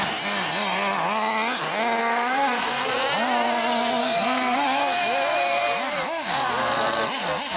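Small two-stroke nitro engine of a 1/8-scale RC buggy, revving up and down again and again as the throttle is worked, its pitch rising and falling about once a second.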